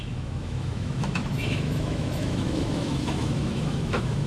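Steady low rumble of a busy street-food kitchen, with a few sharp clicks and two short high chirps.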